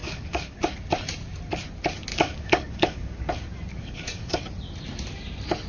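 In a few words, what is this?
knife chopping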